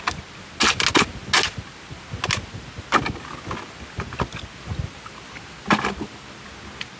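A long cylindrical fish trap set down in a wooden canoe: three sharp, loud knocks against the hull a little over half a second in, then several softer knocks.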